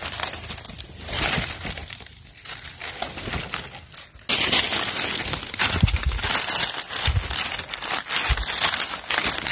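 Dry fallen leaves rustling and crackling as a hand brushes through and pulls at thick leaf litter, growing louder about halfway through.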